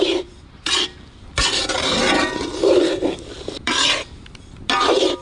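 Metal ladle scraping and stirring dry semolina in a large black iron kadai: a run of scraping strokes with a longer sweep in the middle, as the rava is dry-roasted.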